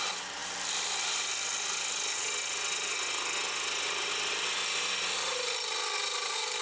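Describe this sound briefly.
Skew chisel cutting a pen blank spinning on a wood lathe, a steady shaving cut over the lathe's hum that eases off briefly a few times. This is the final shaping, taking the blank down to the diameter of the bushings.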